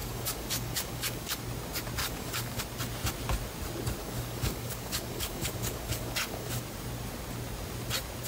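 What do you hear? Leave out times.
Paintbrush bristles dabbing and scrubbing on an acrylic canvas panel.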